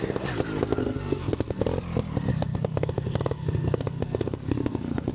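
Vintage trials motorcycle engine running at low revs, its pitch rising and falling as the throttle is worked on and off, with sharp irregular clattering through it.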